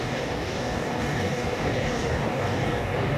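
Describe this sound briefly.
Container freight train hauled by an EF65 electric locomotive passing over a bridge: a steady rumble of wagon wheels on the rails that grows louder as the train comes nearer.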